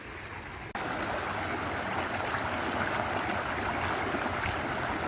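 Shallow creek water running over stones, a steady rushing that jumps suddenly louder about a second in.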